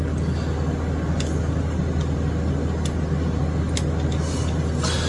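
Steady low hum of room tone, with a few faint light ticks from handling about a second and a half and three and a half seconds in.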